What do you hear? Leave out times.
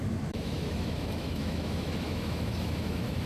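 Wind buffeting the microphone: an uneven low rumble over steady outdoor background noise.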